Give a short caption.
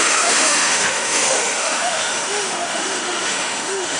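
Radio-controlled model monster truck driving on a dirt track close by, its motor revving up and down in short bursts over a rush of tyres throwing dirt.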